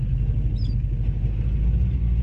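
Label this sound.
boat engine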